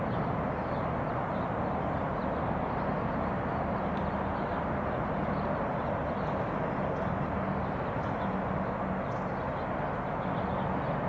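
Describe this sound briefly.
A vehicle engine running steadily: a low, even hum over a constant hiss.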